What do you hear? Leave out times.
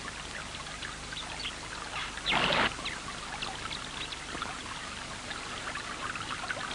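River water running, a soft steady trickling and bubbling with fine crackle, over a faint steady hum.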